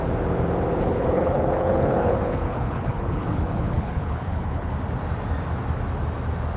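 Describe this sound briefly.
Low drone of unseen SD40-2 diesel locomotives working, their engine pitch shifting.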